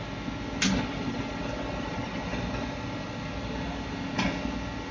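Steady electrical hum of a stress-relieving heat-treatment machine's control panel, broken twice by a sharp click, the first near the start and the second about three and a half seconds later.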